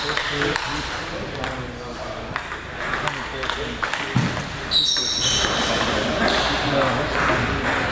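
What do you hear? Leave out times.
Table tennis balls pinging off paddles and tabletops in rallies, short sharp hits coming irregularly throughout.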